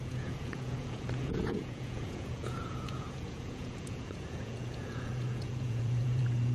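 Cola trickling and pattering onto a concrete slab as it drains out through the hollow stem of an overfilled Pythagorean cup: filled above its inner tube, the cup siphons itself empty. A soft knock about one and a half seconds in, and a low steady hum that grows louder in the second half.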